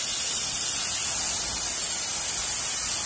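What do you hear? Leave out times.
A steam cleaner jetting steam in a continuous high hiss that swells and eases slightly but never stops.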